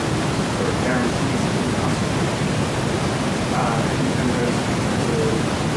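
Steady recording hiss with faint, distant speech from an audience member asking a question, too quiet to make out.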